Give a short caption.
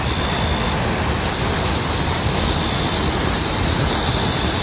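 River water running over shallow rocky riffles, a steady rush.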